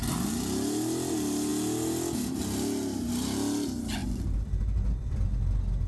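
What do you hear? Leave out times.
OBS pickup truck's engine making a drag-strip pass.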